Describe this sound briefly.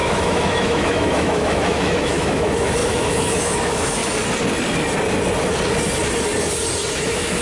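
Diesel locomotive air horn sounding a long blast, a shorter one.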